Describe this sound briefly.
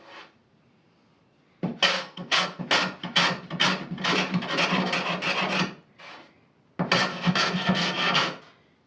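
Hand plane squaring the sawn end grain of a wooden shelf board held in a vise.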